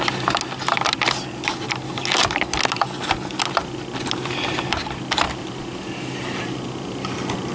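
A quick, irregular run of light clicks and taps that stops about five seconds in, over a steady low hum.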